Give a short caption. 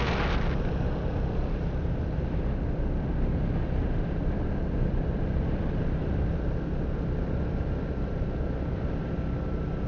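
Motorcycle engine running steadily while riding along a road.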